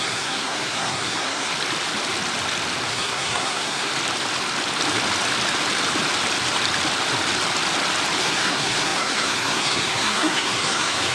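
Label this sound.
stream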